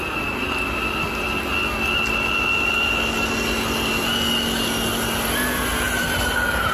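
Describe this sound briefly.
Scale RC crawler truck's electric motor and gearbox whining as it drives.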